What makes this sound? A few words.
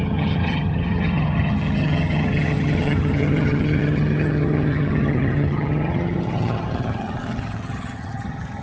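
car engine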